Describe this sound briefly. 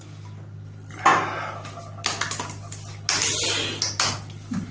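Hands rubbing aftershave between the palms and slapping it onto the face and neck: a run of sharp pats and rubbing sounds.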